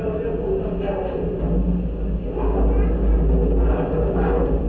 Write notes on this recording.
contact microphones placed on metallic constructions of 32 meters high observation tower. passangers' feets and wind.